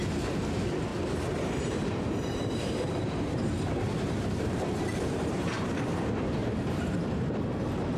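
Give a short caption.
Freight train rolling past close by: steel wheels clacking over the rail joints, with brief wheel squeals now and then.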